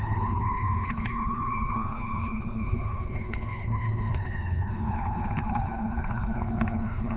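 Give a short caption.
Fire truck siren heard from inside the cab.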